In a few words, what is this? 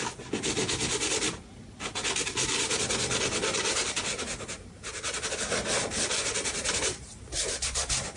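pastel drawing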